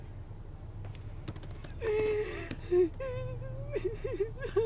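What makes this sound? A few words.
cat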